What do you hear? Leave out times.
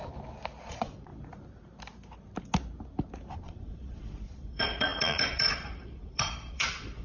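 Metal spoon clinking and tapping against a small glass mixing bowl holding honey.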